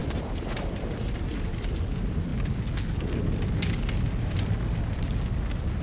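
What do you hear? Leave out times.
A burning house: a fire's steady low roar with scattered crackles and pops.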